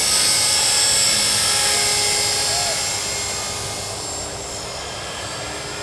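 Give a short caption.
Align T-Rex 450 Pro electric RC helicopter in flight: a steady high whine from the motor and rotors. Several rushing blade swells rise and fall as it manoeuvres and passes.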